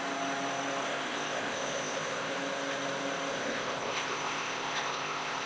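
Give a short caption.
Foam sheet production line running: a steady mechanical hum and rush from the rollers and motors.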